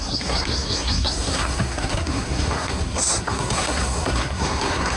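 A bird singing a rapid series of high, falling notes, about five a second, which trails off about one and a half seconds in. Faint footsteps on a dry dirt trail run underneath, with a short hiss about three seconds in.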